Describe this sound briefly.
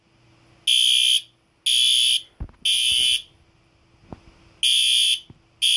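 Two System Sensor SpectrAlert Advance P2R fire alarm horns sounding the temporal code 3 evacuation signal, set on low. They give three high, kind-of-loud beeps.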